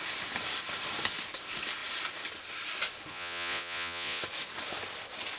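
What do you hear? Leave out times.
Crinkling and rustling of the thin white foam wrap as it is pulled off a loudspeaker cabinet.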